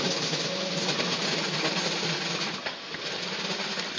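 DB class 425 electric multiple unit moving away through the station tracks: a steady rolling rumble with a low motor hum and a few sharp clicks of wheels over rail joints in the second half, dropping off near the end.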